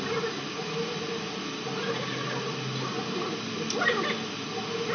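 Four-head MakerPi 3D printer running mid-print: a steady whirring hiss from its print-head cooling fans under a steady hum, with a few brief higher-pitched sounds about four seconds in.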